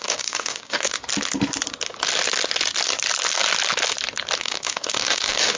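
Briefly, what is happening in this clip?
Foil wrapper of a blind-box figure crinkling and tearing as it is pulled open by hand.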